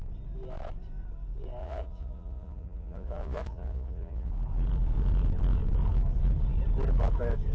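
Car driving on a snow-covered road, heard from inside the cabin: a steady low rumble of engine and tyres that grows louder about four and a half seconds in, with people talking over it.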